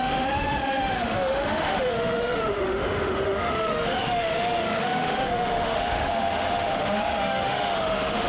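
FPV quadcopter's brushless motors whining without a break, the pitch rising and falling with the throttle and dipping about two and a half seconds in, over a low rushing noise.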